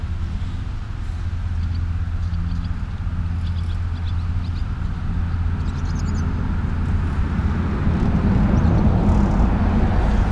Midday near main street of Kintai
Šilutės rajono savivaldybė, Klaipėdos apskritis, Lietuva, 21 July 2022